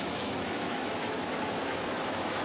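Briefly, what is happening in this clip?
A field of dirt late model race cars running laps on a dirt oval, their V8 engines a steady, loud drone whose pitch wavers up and down as the cars go around.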